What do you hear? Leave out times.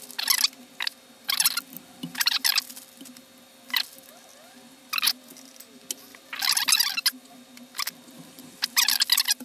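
Irregular bursts of rustling and crinkling from small plastic component bags and paper packaging being handled, over a faint steady hum.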